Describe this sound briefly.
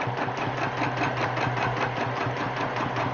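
Domestic sewing machine stitching steadily during free-motion quilting: a rapid, even run of needle strokes over the motor's hum, with no pause.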